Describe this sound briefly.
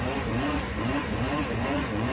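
Husqvarna 3120XP two-stroke chainsaw running hard as it cuts through a thick trunk, its pitch wavering under load.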